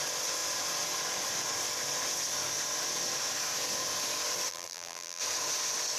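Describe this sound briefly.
Small pressure washer pump running steadily while its wand sprays a high-pressure water jet onto a motorcycle: a steady hiss of spray over a faint motor hum.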